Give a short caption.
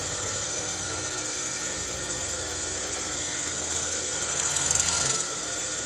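Steady whining hum of an industrial sewing machine's motor running idle.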